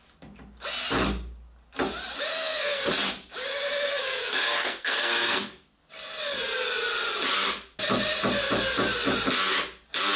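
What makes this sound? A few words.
cordless drill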